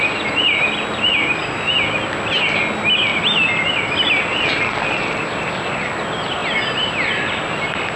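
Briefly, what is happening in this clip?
Songbirds calling outdoors: clusters of short, high, downward-sliding chirps come and go over a steady background hiss, picked up by a trail camera's microphone. A faint steady high-pitched tone runs underneath.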